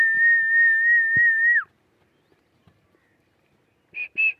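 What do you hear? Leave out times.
A person whistling in a repeating pattern.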